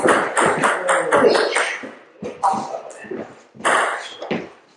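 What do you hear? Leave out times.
Table tennis rallies: the ball clicks off the bats and bounces on the table in quick series, with short pauses between points.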